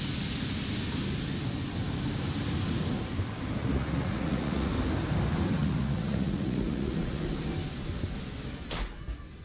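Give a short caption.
Steady rush of soybeans pouring from a gravity wagon's unloading chute onto a steel pit grate, mixed with the running of the grain-handling machinery and a tractor.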